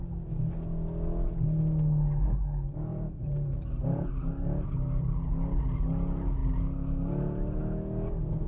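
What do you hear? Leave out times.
1999 Chevrolet Corvette's LS1 V8 heard from inside the cabin, revving up and down repeatedly as the car is driven hard between corners, with tires squealing through the turns.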